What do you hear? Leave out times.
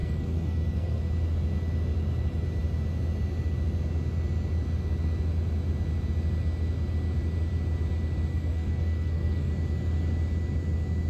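Steady jet engine drone and rushing air heard inside the cabin of an Embraer 190, its two GE CF34-10E turbofans running with a few thin steady whining tones over a deep rumble.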